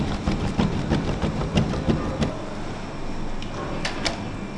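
Lahmacun meat topping being scraped across a tray and scooped by hand into a stainless steel pan: scattered clicks, knocks and scrapes of scraper, mixture and metal, with two sharp clicks near the end. A low hum runs underneath and stops about halfway.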